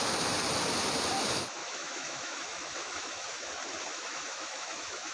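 River water rushing, a steady noise that drops suddenly to a softer rush about one and a half seconds in.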